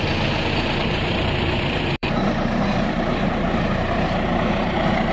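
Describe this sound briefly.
Diesel engine of a three-wheel static road roller running steadily as the machine rolls and compacts a bare earth road bed.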